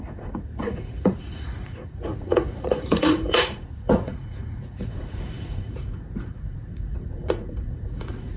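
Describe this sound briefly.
Hands handling a metal CNC control box: scattered light clicks and knocks.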